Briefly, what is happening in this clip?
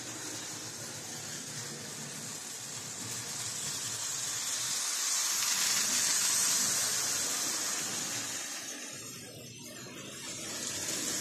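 Lionel O-27 model steam locomotive running on three-rail tinplate track: a steady rumble of its electric motor and metal wheels on the steel rails.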